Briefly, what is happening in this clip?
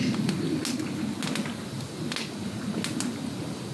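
Wood campfire crackling, with sharp pops at uneven intervals over a steady low noise.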